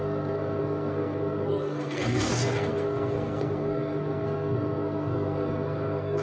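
Industrial sewing machine running, its motor giving a steady hum while a trouser seam is stitched, with a loud rustle of cotton fabric being handled about two and a half seconds in.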